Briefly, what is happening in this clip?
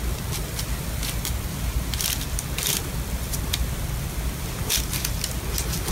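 A few faint bursts of scraping and crackling as a thin blade is pressed down through a loaf of melt-and-pour glycerin soap, its top crusted with brittle soap curls.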